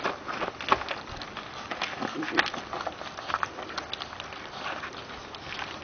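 Several 25-day-old Šarplaninac puppies lapping and smacking at a shared bowl: a quick, irregular run of small wet clicks, with a couple of louder ones about a half and two and a half seconds in.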